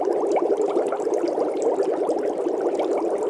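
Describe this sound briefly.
Fish tank air bubbles: a steady, dense stream of fine bubbling with no pauses.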